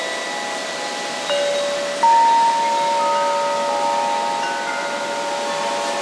Soundscapes > Other
Wind and Winchimes 103125
Condo deck recording of my windchimes being blown around from gusty winds. Sometimes crickets can be heard in the quieter parts. Audio recorded with a Zoom H6 Essential. Audio edited (for volume) in AVS Audio editor Audio further edited (for crossfades) in Sony Vegas Pro 22.0. I had to edit out MANY loud commercial jets!
wind, gusts, wind-chimes